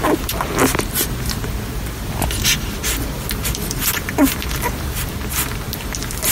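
Newborn puppies nursing: faint wet suckling and smacking clicks, with a few short high squeaks from the pups.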